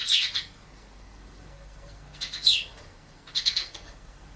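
House sparrows chirping: three short bursts of quick, high chirps.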